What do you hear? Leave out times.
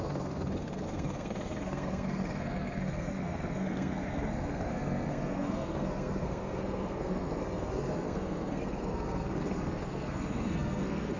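Aircraft engine noise from an aircraft flying past.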